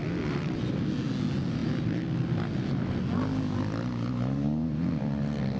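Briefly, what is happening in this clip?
Several motocross bikes racing on a dirt track, their engines revving over one another with the pitch repeatedly rising and falling as the riders work the throttle.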